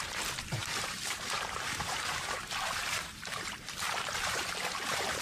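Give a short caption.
Bare feet and hands stirring shallow muddy water: a continuous run of short, irregular splashes and sloshes.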